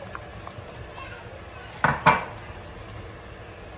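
Baby carrots being added to a cooking pot, with two quick clanks against the pot about two seconds in over a low steady background.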